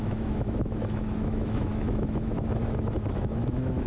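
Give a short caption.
Side-by-side (UTV) engine running under load at fairly constant high revs.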